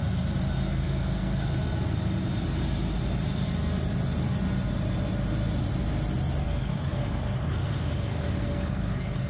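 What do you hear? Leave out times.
Diesel-electric freight locomotives in Union Pacific livery approach and pass close by, their engines making a steady, heavy low rumble.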